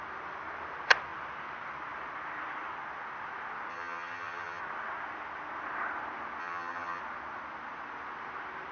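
Distant hovering police helicopter: a faint, steady drone of rotor and engine noise with no clear beat. A single sharp click about a second in is the loudest moment.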